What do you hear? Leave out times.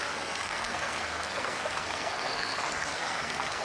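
A forest stream flowing steadily, with a few short high bird chirps over the water.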